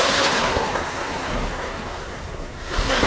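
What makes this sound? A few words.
ocean waves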